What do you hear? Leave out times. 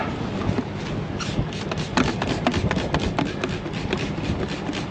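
Hand trigger spray bottle squirted over and over onto a truck's side panel.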